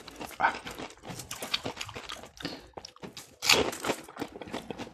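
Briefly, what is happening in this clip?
Crisp fried panipuri shells cracking and crunching as they are poked open and bitten, with chewing.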